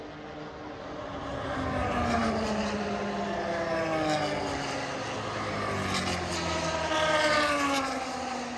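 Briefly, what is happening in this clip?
Several historic racing cars passing at speed one after another, each engine note dropping in pitch as it goes by, the sounds overlapping.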